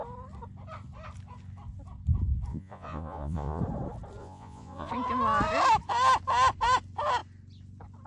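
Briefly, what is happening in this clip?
Flock of hens clucking and calling.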